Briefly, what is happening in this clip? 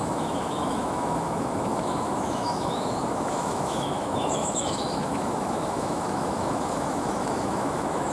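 Small birds chirping in short scattered calls over a steady low background noise.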